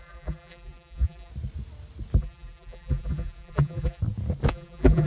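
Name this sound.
microphone handling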